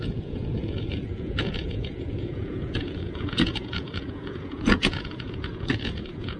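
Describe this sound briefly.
A bicycle rolling over cracked, patched asphalt: a steady low rumble of tyres and wind, broken by irregular sharp clicks and rattles as it goes over the bumps.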